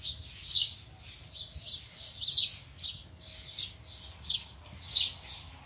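Common blackbird calling: a series of short, high chirps, each sweeping down in pitch, about two a second.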